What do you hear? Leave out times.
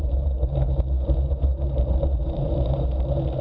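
Steady wind rumble on the camera microphone, with the crunch and clatter of a bicycle's knobby tyres rolling over a gravel track at about 20 km/h.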